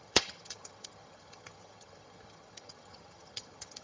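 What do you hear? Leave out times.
Wood campfire crackling: scattered sharp snaps and pops from the burning logs.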